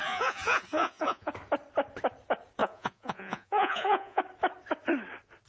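Men laughing hard over a telephone line, in rapid, repeated breathy pulses.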